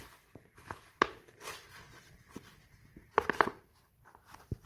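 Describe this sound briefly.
Scored polypropylene sheet being creased by hand along its score lines: an irregular run of sharp clicks and crackles as the plastic bends at the scores, with softer rustling of the sheet between.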